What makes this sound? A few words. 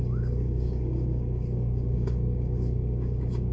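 breathing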